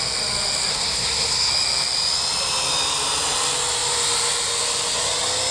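Small HM1315 quadcopter's four motors and propellers whining steadily as it flies low and comes down to land.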